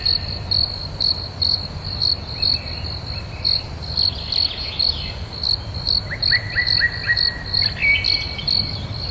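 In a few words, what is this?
cricket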